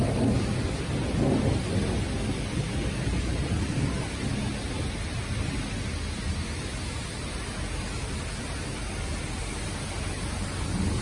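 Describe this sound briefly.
Rainstorm with thunder.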